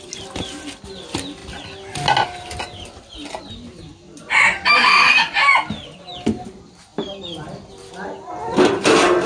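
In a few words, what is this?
rooster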